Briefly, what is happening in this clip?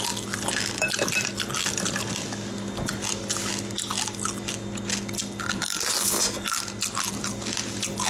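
Close-up crunching of shrimp shells being bitten and chewed.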